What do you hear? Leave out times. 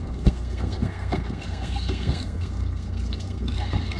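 Water lapping and splashing against the side of a small fishing boat's hull, over a steady low rumble.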